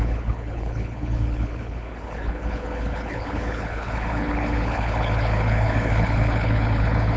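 John Deere 320 skid steer's diesel engine running steadily as the tracked loader drives and turns. Its engine note dips a little early on and swells slightly later.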